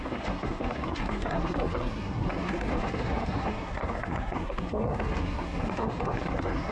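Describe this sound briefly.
Mountain bike riding down a rough trail: a steady rush of wind on the microphone and tyre rumble, with frequent rattles and knocks from the bike over the ground.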